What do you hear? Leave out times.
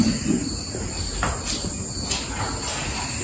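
Crickets chirring faintly and steadily, with a few faint short low sounds and clicks in between.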